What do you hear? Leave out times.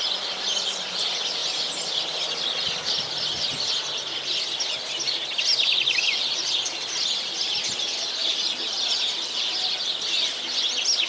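Outdoor chorus of many small birds chirping, a dense, continuous twittering.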